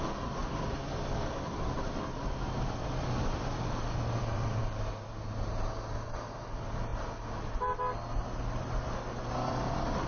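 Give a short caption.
Honda CBR650R's inline-four engine running at a steady cruise under heavy wind noise.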